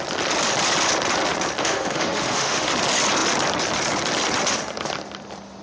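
Wire shopping cart rattling and clattering as it rolls over parking-lot asphalt, a fast continuous metallic rattle. It dies down sharply about four and a half seconds in as the cart slows.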